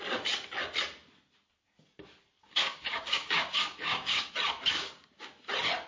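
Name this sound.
hand plane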